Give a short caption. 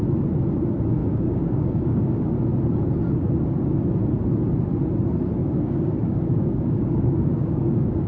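Steady low cabin drone inside a Boeing 737-8 MAX climbing out after takeoff: the CFM LEAP-1B engines and the rush of air along the fuselage, heard from a window seat. The sound stays even throughout, mostly low rumble.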